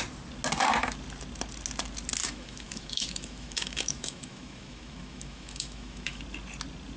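Chicken egg knocked against the rim of a glass bowl, the sharpest knock about half a second in, then the shell crackling as it is pried apart. A few faint ticks follow as the yolk is passed between the shell halves and the white drains into the bowl.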